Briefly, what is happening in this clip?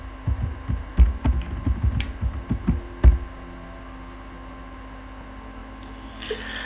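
Typing on a computer keyboard: irregular clusters of dull keystroke knocks over a steady electrical hum.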